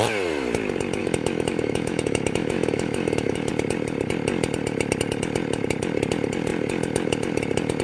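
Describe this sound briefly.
Ported two-stroke chainsaw idling with its low-speed carburetor jet set too rich, so it is loading up with fuel.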